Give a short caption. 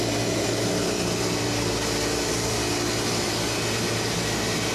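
Steady machinery hum of an Oxford Plasmalab 133 ICP380 plasma etch system and its vacuum pumps running: several held tones over an even hiss.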